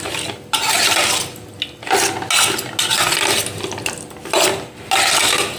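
Metal spoon stirring marinated chicken pieces around a stainless steel bowl, in short scraping bursts, with a sharp clink of spoon on bowl about two and a half seconds in.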